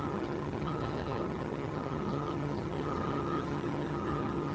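Vehicle reversing alarm beeping about once a second with a single steady tone, six beeps, over the low drone of a diesel engine running.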